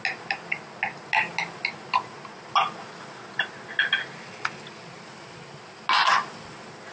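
Champagne being poured into a glass flute: a run of light, irregular clicks and clinks of glass as it fills. About five and a half seconds in, a louder double clunk as the glass is set down on a glass tabletop.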